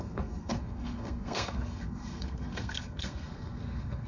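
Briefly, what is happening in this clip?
Hard plastic clicks and knocks of hands pushing license plate light and trim parts into a Toyota Tacoma's plastic rear bumper trim, snapping them into place.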